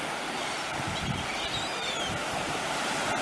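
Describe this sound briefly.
Steady rush of breaking ocean surf.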